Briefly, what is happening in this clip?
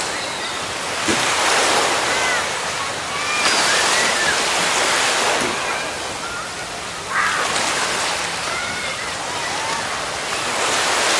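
Ocean surf washing onto a sandy, rocky shore.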